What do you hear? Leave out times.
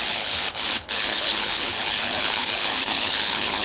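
Large Tesla coils firing high-voltage arcs onto performers in metal suits: a loud, steady hissing crackle of sparks.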